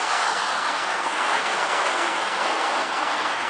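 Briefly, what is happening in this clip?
Fireworks display.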